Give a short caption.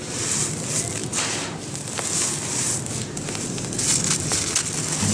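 Dry sand clumps crumbled in the hands, the grains pouring out in a fine hissing trickle that swells with each squeeze, with soft crunches.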